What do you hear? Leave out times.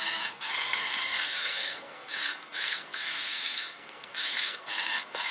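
Lego Power Functions electric motor whirring through its worm-gear gearbox as the robotic arm's joint is driven, high-pitched, in short runs that stop and start several times.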